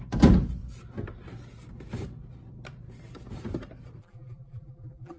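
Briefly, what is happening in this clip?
Hands gripping and pressing on a plastic G-Shock-style wall clock case: scattered soft knocks, rubs and clicks.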